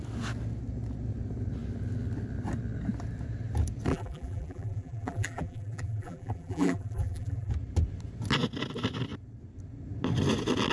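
Flathead screwdriver prying and scraping at the plastic retaining clip of a Porsche Cayenne's cabin filter cover: scattered clicks and sharp knocks, then two longer scraping rustles in the second half. A steady low hum runs underneath.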